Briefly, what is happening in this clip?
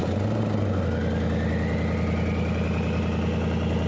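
Twin-turbo Ford Mustang's 5.0 V8 starting up.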